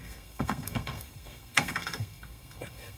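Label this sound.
flaring tool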